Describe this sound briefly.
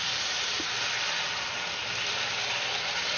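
Chicken curry gravy sizzling steadily in a nonstick frying pan just after a little water has been poured in.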